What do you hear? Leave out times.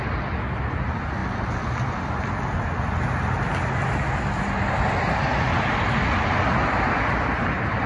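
Road traffic: cars driving past on the street, their engine and tyre noise swelling and fading a few times over a steady low hum.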